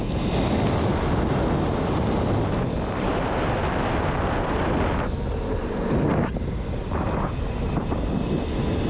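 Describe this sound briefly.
Wind rushing over the microphone of a rider on a moving electric skateboard, with a steady rumble of wheels and traffic beneath it.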